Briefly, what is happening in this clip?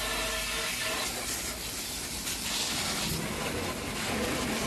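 Water spraying from a hose nozzle onto a window air conditioner's coil and housing: a steady hiss and spatter as heavy muck is rinsed out of the unit.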